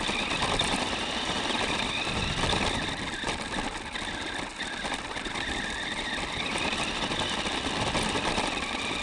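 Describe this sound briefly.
Small 4x4 RC car (Revell Lion chassis) driving over rough ground, heard from on board: its electric motor and gears whine, rising and falling in pitch with speed, over constant rattling and knocking of the chassis and plastic body shell.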